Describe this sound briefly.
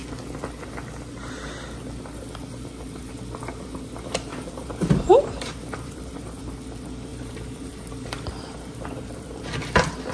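A pot of pepper soup with catfish boiling on the stove: a faint, steady bubbling.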